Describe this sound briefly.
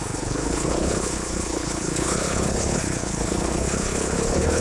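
Trials motorcycle engine working up a climb, its pitch rising and falling repeatedly as the throttle is opened and closed.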